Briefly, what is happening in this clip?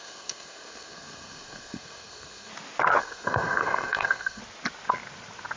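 Underwater clicks and knocks picked up through a camera housing during a spearfishing dive.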